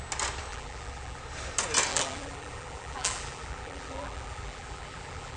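Steady low rumble of a glassblowing hot shop's gas burners: the glory hole and the bench torch, running continuously. A few faint, distant voices come through it.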